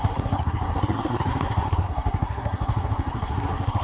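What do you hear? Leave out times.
2019 Royal Enfield Himalayan's single-cylinder engine running steadily while riding on a dirt road.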